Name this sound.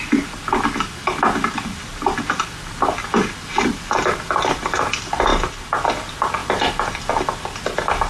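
footsteps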